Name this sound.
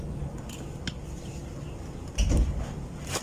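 plastic wrapper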